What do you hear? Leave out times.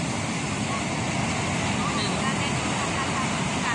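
Ocean surf breaking and washing up the beach: a steady, unbroken rush of noise.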